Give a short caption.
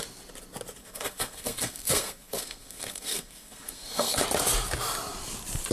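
Cardboard box being opened by hand: a sticker tearing and the cardboard rustling.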